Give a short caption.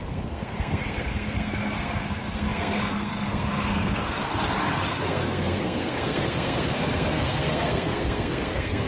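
Jet aircraft flying over.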